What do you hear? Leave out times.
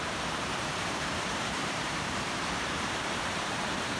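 A fast mountain river rushing over rocky rapids: a steady, even wash of white water.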